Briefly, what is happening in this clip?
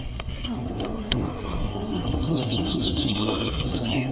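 Small songbirds calling with short scattered chirps.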